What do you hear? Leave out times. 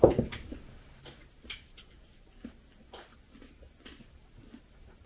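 Sipping tea from a mug.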